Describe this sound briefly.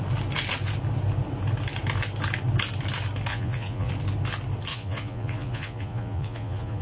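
A thin plastic bag of corn flour crinkling and crackling in irregular bursts as it is squeezed and shaken to tip the flour out, over a steady low hum.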